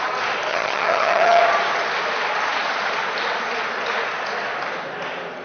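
Applause from the members of a large parliamentary chamber, with voices calling out over it. The chair then treats the shouts as offensive remarks.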